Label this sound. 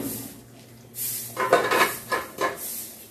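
metal pail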